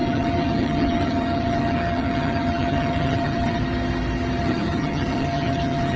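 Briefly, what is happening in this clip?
Helicopter cabin noise: a steady engine and rotor drone with several constant whining tones over a broad rushing noise.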